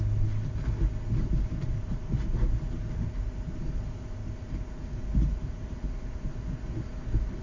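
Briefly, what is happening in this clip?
Black vinyl upholstery being handled and pulled over a kick panel board: rustling and crinkling with scattered clicks over a low rumble.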